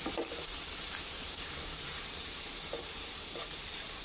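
Chopped ginger and garlic with whole spices sizzling gently in hot oil in a non-stick pan, a steady light hiss. A couple of light clicks from the silicone spatula near the start.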